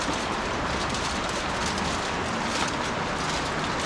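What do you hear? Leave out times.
Aluminium foil crinkling and rustling as it is handled and opened out, over a steady rushing background noise.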